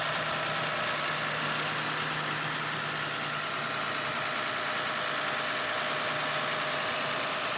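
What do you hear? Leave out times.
John Deere 6215R tractor's six-cylinder diesel engine idling steadily.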